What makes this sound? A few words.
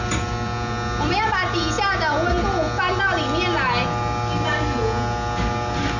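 buzzer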